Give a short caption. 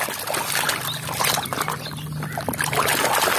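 Thick muddy water sloshing and splashing in a plastic tub as a toy cement mixer truck is swished and rubbed clean by hand, with irregular splashes and trickling.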